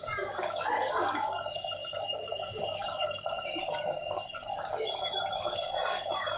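Keema (minced meat) with onions frying in oil in an open pressure cooker, bubbling and sizzling with a steady crackle of small popping bubbles.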